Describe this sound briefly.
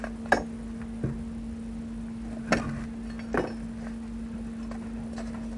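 Scattered clanks and knocks from a truck's dual rear wheel and tools being handled, a few sharply louder, over a steady low hum.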